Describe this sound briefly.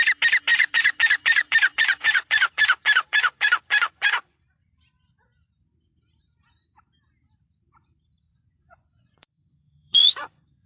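Female grey francolin (teetar) calling.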